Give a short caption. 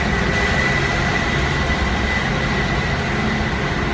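Steady road and engine noise from inside a car driving through a road tunnel.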